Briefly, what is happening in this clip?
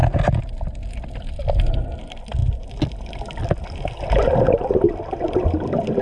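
Water sloshing and bubbling heard underwater, muffled and mostly low, with irregular low thumps and faint clicks throughout.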